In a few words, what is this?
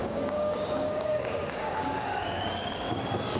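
horse hooves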